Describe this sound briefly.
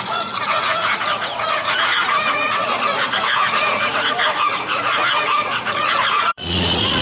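A flock of greater flamingos honking and gabbling, many goose-like calls overlapping.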